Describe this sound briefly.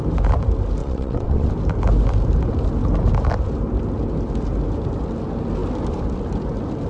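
Road and engine noise inside the cabin of a 2005 Toyota Scion being driven: a steady low rumble that swells and eases.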